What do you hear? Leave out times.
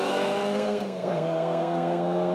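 A Group A Peugeot 205 rally car's engine driven hard through a slalom. The revs climb and drop sharply again and again as it accelerates, brakes and shifts between the cone chicanes.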